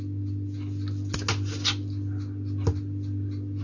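Plastic dough scraper clicking against a marble countertop as it cuts slices from a rolled puff-pastry log: four short, sharp knocks over a steady low hum.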